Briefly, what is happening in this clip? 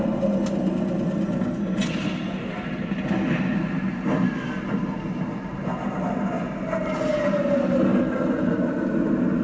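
A steady low rumble.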